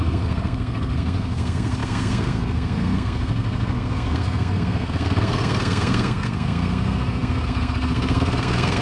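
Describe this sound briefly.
Yamaha Raptor 700 quad's single-cylinder four-stroke engine running, heard on board, its pitch rising and falling as the throttle is opened and closed over the rough trail.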